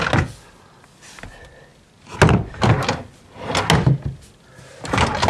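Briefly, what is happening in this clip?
Drawers of a chest of drawers pulled open and pushed shut several times, each a scraping slide ending in a sharp knock. The drawers are dodgy.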